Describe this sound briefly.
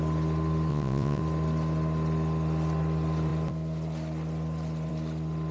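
Small outboard motor on an inflatable dinghy running steadily at cruising speed, its engine note holding one even pitch.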